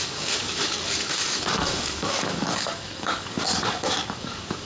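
Light handling noises: a paper tissue rustling and a scatter of small clicks and taps as small metal adhesive tins are picked up and handled, the sharpest clicks about three and a half seconds in.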